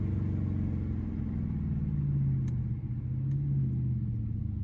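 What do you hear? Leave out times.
Dodge Challenger R/T V8 running through a mid-muffler-deleted exhaust: a steady low engine drone while cruising.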